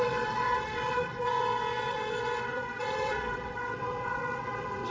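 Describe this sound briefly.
A convoy of taxis honking in protest: many car horns sounding together in a steady, overlapping din.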